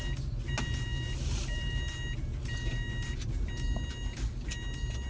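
A car's dashboard warning chime beeping in a steady repeating pattern, about one beep a second, over the low rumble of the car driving, heard from inside the cabin. The beeping stops near the end, and a sharp knock comes about half a second in.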